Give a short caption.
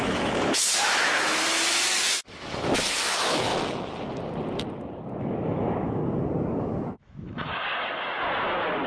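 Cesaroni O3400 98 mm solid-fuel rocket motor firing at liftoff.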